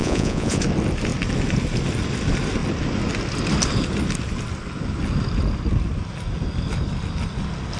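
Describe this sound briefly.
Electric mountainboard riding at speed: steady rumble of its pneumatic tyres on the path, mixed with wind buffeting the microphone, and a few sharp clicks as the wheels cross joints in the concrete.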